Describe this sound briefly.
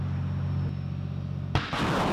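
BM-30 Smerch 300 mm multiple rocket launchers firing rockets one after another.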